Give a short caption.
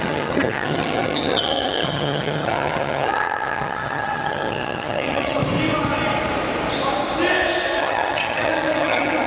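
Live futsal play in a large, echoing sports hall. The ball thuds as it is kicked and bounces on the wooden floor, shoes squeak briefly on the court, and players call out indistinctly throughout.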